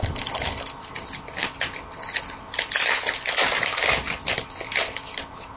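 Plastic trading-card pack wrappers being handled and crumpled: an irregular run of sharp crinkles and crackles, loudest about three to four seconds in.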